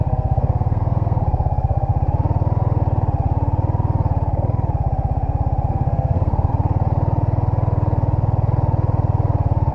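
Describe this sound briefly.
Yamaha Sniper 155 motorcycle's single-cylinder engine running steadily as it rides a dirt trail, its note wavering gently up and down with the throttle over a continuous low rumble.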